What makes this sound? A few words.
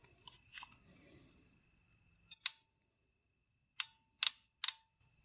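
crimping tool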